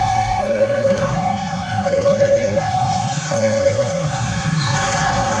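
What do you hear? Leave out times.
Railway level-crossing warning alarm sounding.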